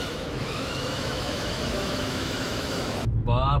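Steady background hum of a large indoor shopping-mall space. After about three seconds it cuts suddenly to the low road and engine rumble inside a moving car's cabin, with a man starting to speak.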